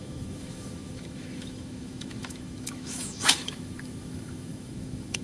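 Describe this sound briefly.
A spinning rod cast.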